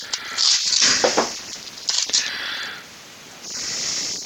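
Masking tape being pulled and torn off the roll and handled, faint: a few short crackling rips in the first two and a half seconds, then a longer soft hiss near the end.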